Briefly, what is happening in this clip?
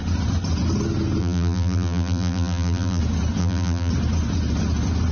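Harley-Davidson Ironhead Sportster V-twin idling steadily.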